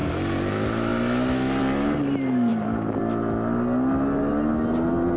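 Yamaha R15 M's 155 cc single-cylinder engine revving hard in first gear as the bike is ridden through water. The pitch climbs, dips briefly about two seconds in, climbs again, then drops off near the end.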